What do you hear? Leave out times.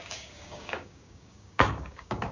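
Palette knife scooping structure paste from a plastic tub and spreading it on a canvas: a string of short scrapes, clicks and knocks.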